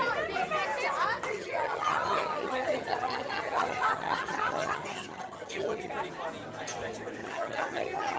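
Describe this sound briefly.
A crowd of guests chattering in a hall, many voices talking over one another at once.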